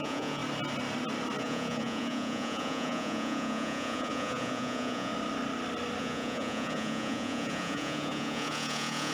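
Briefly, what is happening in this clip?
Electric-motor-driven wood sawdust machine running under load, its rotating blades cutting wood logs into sawdust: a loud, steady mechanical din with a humming drone.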